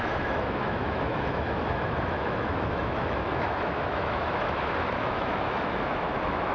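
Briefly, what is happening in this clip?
Aircraft engine noise, a steady rushing sound at an even level throughout.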